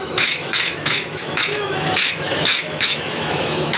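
Hand hammer striking red-hot steel on an anvil: a run of blows about three a second, spacing out after the first two seconds, with one last sharp blow near the end.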